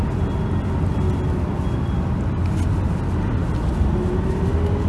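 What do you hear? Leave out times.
Steady low rumble of road traffic.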